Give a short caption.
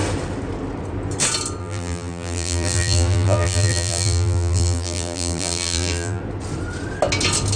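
Dry roasted sago pearls and nuts poured and pushed off a steel plate into a stainless-steel mixer-grinder jar, rattling and clinking against the steel in several short bursts.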